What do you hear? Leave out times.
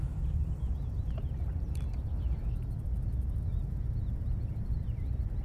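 Steady low rumble of wind on the microphone, with small birds chirping repeatedly in the background.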